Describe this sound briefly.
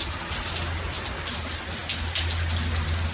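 Rain falling on wet flagstones and gravel, with separate drops ticking irregularly, over a low steady hum.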